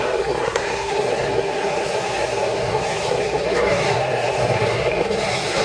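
Steady whirring whine of the small electric motors and gearboxes of a radio-controlled wheel loader and excavator as they drive and move in sand, with several whining tones that break off and come back.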